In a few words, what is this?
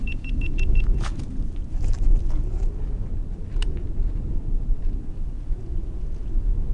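explosion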